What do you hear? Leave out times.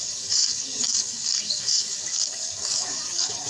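Dry ground spice powder being scraped and gathered off a stone grinding slab (shil) by fingers and a plastic spoon: repeated short, dry scratching strokes.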